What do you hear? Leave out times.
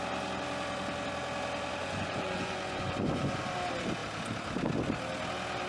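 The Cummins B3.9 four-cylinder diesel of a 1999 SkyTrack 10542 telehandler running as the machine drives slowly.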